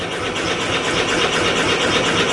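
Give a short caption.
A homemade four-stroke engine converted from a two-cylinder air compressor, turned over with electric-motor assist while being tried for a run, beats with a fast, even mechanical rhythm.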